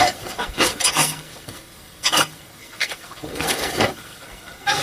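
A string of short, irregular rubbing, scraping and knocking sounds of someone tidying a kitchen, handling things and moving them on a counter. The loudest come at the start and about four seconds in.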